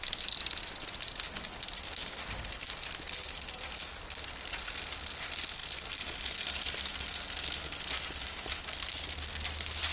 Content warning
Recorded using the Zoom H1N, Record the sound of burning leaves.
No edit.
ambience, ambient, binaural, burning, field-recording, stereo